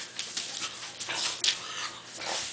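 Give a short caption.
Two-month-old Dogue de Bordeaux puppy barking at a toy.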